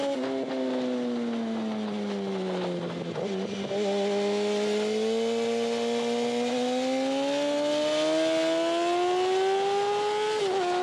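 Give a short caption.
2004 Yamaha R1's inline-four engine pulling on the road.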